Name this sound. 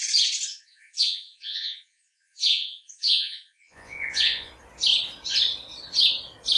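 birds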